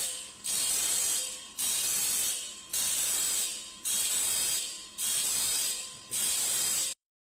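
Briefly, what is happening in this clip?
Beiping 480Z semi-automatic circular saw blade grinder sharpening the blade's teeth one after another.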